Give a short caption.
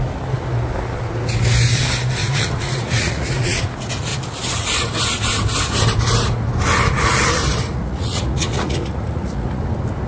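A steady low engine hum.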